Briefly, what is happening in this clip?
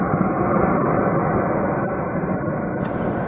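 Model rocket motor, an Estes C6-3 black-powder motor, firing at liftoff.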